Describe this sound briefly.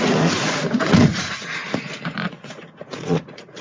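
Rustling and handling noise as someone shifts into the driver's seat of a car.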